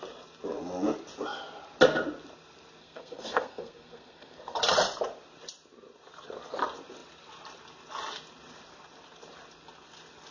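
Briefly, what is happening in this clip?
Irregular handling noises, with knocks, bumps and scraping, as a whole half-cooked turkey is turned over by hand in a NuWave Oven.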